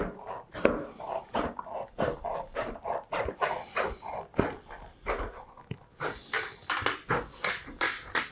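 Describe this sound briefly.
Hand metal snips cutting painted roofing sheet metal.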